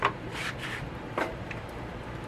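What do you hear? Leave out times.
Handling noise: a few sharp knocks and clatters as a small wooden grill stand is set down on a table and hands rummage in a plastic storage bin, with rustling of plastic wrap between them.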